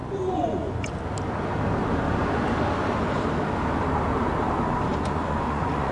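A motor engine running steadily. Its level rises about a third of a second in, then holds.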